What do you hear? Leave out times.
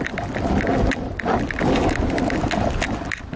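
Wind buffeting the microphone with a low rumble over the hiss and scrape of skis sliding fast down a snow slope, swelling and easing in waves.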